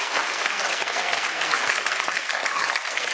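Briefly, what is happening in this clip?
An audience in a large room applauding steadily.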